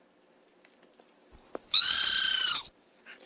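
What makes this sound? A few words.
dog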